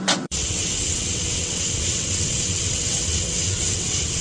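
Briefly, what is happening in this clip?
Kitchen tap running water into a sink.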